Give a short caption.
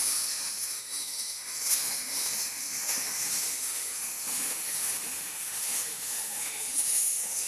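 A ball of matchsticks burning, the match heads catching one after another with a steady fizzing hiss and scattered crackles.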